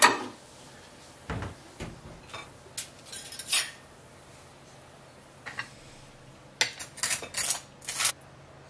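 Kitchen clatter: a cupboard door, ceramic plates knocking on a wooden counter, and a butter knife clinking and scraping as butter and jam are spread on bread. The knocks come one at a time, with a quick run of several clinks near the end.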